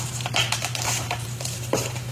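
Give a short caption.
Picture book pages being handled and turned: light paper rustles with a few sharp clicks.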